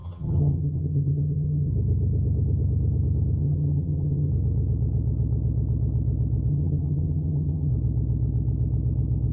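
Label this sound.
car exhaust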